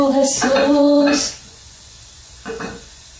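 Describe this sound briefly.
A woman singing unaccompanied, holding long notes that step down in pitch.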